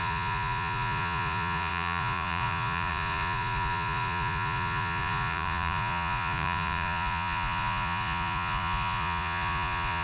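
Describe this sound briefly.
Motorcycle engine running at a steady cruise, its pitch shifting only slightly, under a constant rush of wind and tyre noise.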